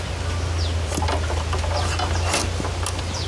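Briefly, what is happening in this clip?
A knife splitting a short stick lengthwise into thin strips: irregular sharp cracks, clicks and scrapes, over a steady low hum.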